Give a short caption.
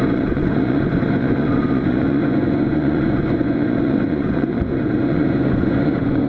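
Motorcycle engine accelerating up through the gears, its pitch rising in each gear and dropping back at three or four upshifts.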